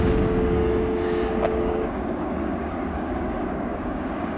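Steady, loud rumbling roar of the World Trade Center tower collapsing. Two steady tones sound together over it and stop about two seconds in.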